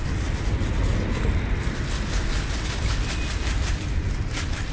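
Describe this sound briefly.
Curly lettuce leaves rustling and snapping in short spells as they are picked by hand, over a steady low rumble.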